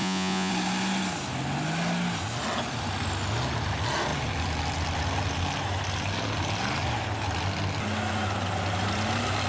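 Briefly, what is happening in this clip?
Dubbed-in sound of a full-size mega mud truck's engine, revving up and down again and again under load.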